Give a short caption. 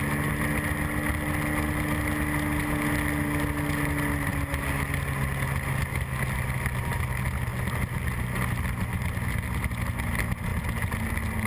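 Suzuki SV650's V-twin engine at race pace, heard from on the bike.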